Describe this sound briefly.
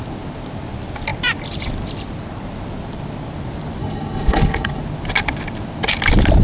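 Downy woodpecker pecking at a seed tray close to the microphone.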